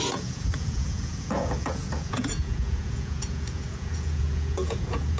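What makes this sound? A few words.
handling noise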